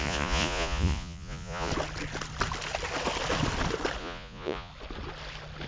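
Water splashing and sloshing as a hooked redfish thrashes at the surface close to a kayak, in irregular splashes that are loudest about a second in.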